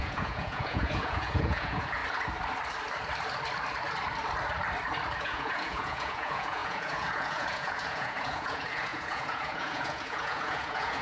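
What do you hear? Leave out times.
Hail and heavy rain falling on a corrugated metal roof, a loud, steady hiss of countless small impacts.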